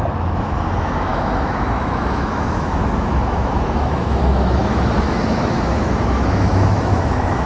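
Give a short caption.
Road traffic ambience.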